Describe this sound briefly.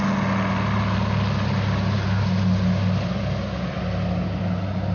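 A DC-3's twin radial piston engines running steadily, mixed with the OH-6A Loach helicopter flying nearby.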